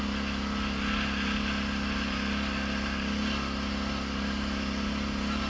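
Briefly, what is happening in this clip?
ATV engine running steadily while riding along a dirt trail.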